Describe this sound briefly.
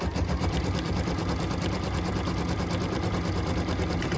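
Embroidery machine stitching a tack-down line.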